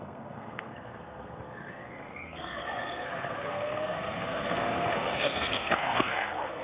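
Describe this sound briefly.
Brushless-motor RC on-road car running a speed pass.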